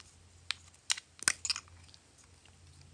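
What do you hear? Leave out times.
Small scissors snipping through soft waxy lipstick-style sticks.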